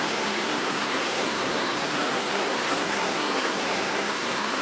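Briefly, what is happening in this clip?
Shallow river water flowing over a pebble bed: a steady, even rush of moving water.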